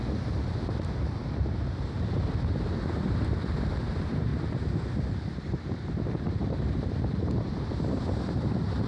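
Strong wind buffeting the microphone, a heavy, gusting low rumble that covers the wash of breaking surf.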